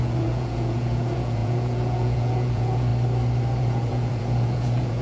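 Panasonic 16 kg top-load washing machine in its spin cycle, the drum spinning a load of towels at speed: a steady hum with a low drone and a faint, slightly wavering whine above it.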